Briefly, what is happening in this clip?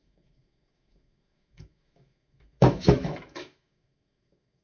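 Kitchenware being handled: a light knock.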